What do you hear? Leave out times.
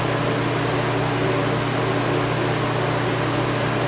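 Steady background hiss with a low hum underneath, unchanging throughout: room noise, with no distinct event.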